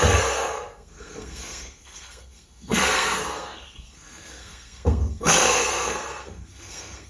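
Forceful breaths out from a woman doing dumbbell sit-up presses: three of them, about two and a half seconds apart. A dull low bump sits under the first and the last.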